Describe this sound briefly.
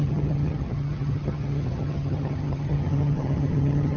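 Small fishing boat running under way.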